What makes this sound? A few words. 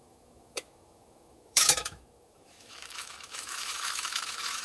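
ice cubes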